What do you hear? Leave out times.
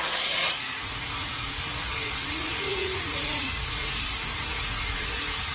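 Power tool working wood.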